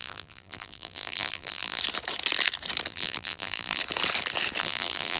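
Foil trading-card pack crinkling and crackling as it is handled and torn open by hand. The crackling starts about half a second in and stays dense and busy.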